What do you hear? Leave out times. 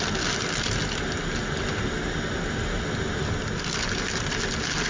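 Plastic instant-ramen wrapper crinkling and a dry noodle block crunching as it is broken up by hand, in uneven bursts of crackling.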